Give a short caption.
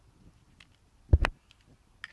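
Hand ratchet clicking in short, irregular runs as a bolt is worked loose.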